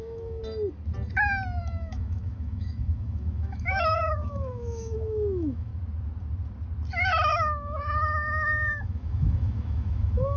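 Street cats meowing repeatedly: about five drawn-out meows, several rising then falling in pitch, over a steady low rumble.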